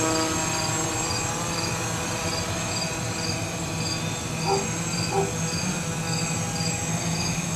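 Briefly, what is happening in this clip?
Gaui 330X quadcopter's electric motors and propellers buzzing as it lifts off and flies, the pitch rising and falling with throttle.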